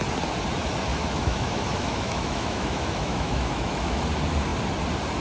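Steady rushing of a fast-flowing river pouring over a weir.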